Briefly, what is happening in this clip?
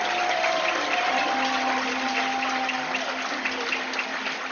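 Large concert audience applauding, a dense patter of many hands clapping.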